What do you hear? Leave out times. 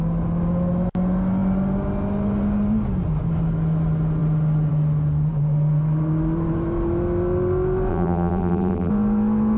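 Yamaha R1 inline-four motorcycle engine in a classic Mini, heard from inside the cabin as the car is driven hard.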